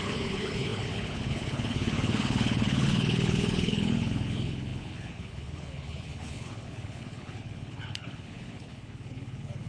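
A motor vehicle's engine, most likely a motorcycle, passing close by. It is loudest about two and a half to three and a half seconds in, then a steady low engine hum carries on.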